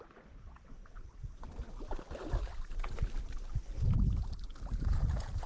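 Water splashing and trickling with scattered small knocks and clicks, and a louder low rumble about four seconds in.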